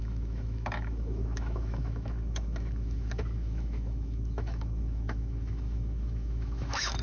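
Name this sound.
fishing reel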